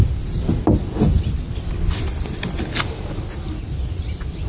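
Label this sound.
kayak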